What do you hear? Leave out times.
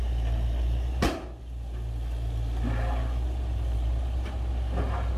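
Heavy diesel earthmoving machinery running steadily with a low rumble: a dump truck tipping its load.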